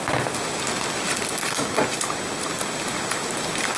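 Plastic photo-album pocket pages crinkling and clicking as they are handled and turned: a sharp crackle about a third of a second in, another pair near two seconds in, and lighter ticks between.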